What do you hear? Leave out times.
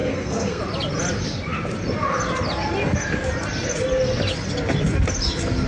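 Indistinct chatter of people mixed with scattered high bird chirps.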